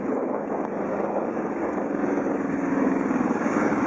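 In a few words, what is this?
quad bike engine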